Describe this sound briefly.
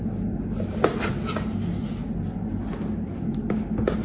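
A product box being opened by hand.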